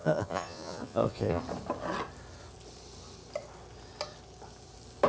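Hot oil sizzling steadily in pans on a gas range, with a spoon clicking and scraping against a stainless sauté pan as its contents are spooned onto a plate. A brief louder clatter comes near the end.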